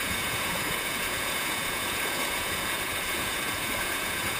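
Low, steady rushing of a mountain torrent's white-water rapids.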